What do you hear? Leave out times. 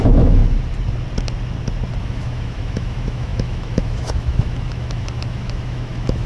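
Pen stylus tapping and sliding on a tablet screen as an equation is handwritten: a scatter of small sharp ticks over a steady low electrical hum.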